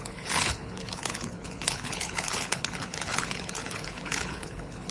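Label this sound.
plastic bag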